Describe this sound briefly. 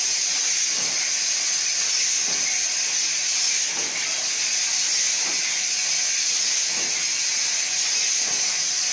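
Blister packing machine running.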